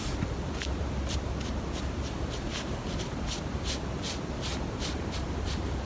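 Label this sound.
paintbrush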